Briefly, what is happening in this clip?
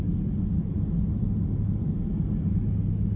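Steady low rumble of a private jet's engines and rushing air, heard inside the cockpit while flying low at about 120 mph.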